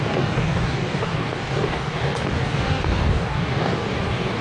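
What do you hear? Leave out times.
Steady, dense rushing of water in typhoon weather.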